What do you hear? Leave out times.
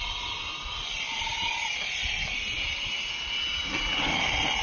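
Electric shearing handpiece running as it clips through alpaca fleece, with a high steady whine that wavers in pitch and a few short knocks.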